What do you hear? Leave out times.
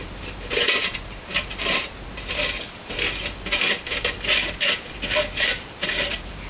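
Hand-crank can opener cutting around the rim of a steel food can.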